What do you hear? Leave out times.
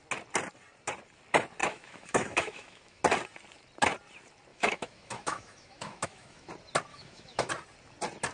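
Two steel-bladed hand hoes chopping into dry, clumpy soil.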